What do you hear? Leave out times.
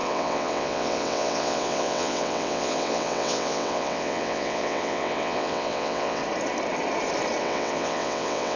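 Optimus Polaris camp stove's burner running steadily on propane under a frying pan, with a steak sizzling in the pan.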